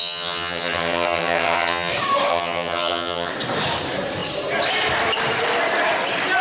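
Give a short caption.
Live basketball game on a hardwood gym floor: the ball bouncing, shoes squeaking in short bursts, and players' and onlookers' voices, all echoing in a large hall.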